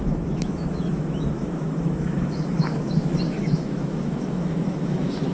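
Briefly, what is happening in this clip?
Outdoor hillside ambience: small birds chirping now and then over a steady low background rumble.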